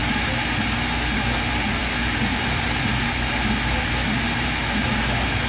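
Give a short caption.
CNC router's high-speed spindle running steadily with its dust extraction while drilling holes in a copper-clad circuit board.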